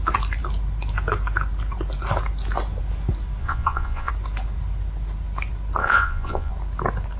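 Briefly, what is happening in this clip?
A dog chewing and gnawing a treat: faint, irregular crunches and clicks of its teeth.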